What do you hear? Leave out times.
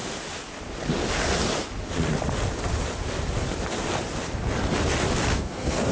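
Wind rushing over the microphone of a skier descending a groomed piste.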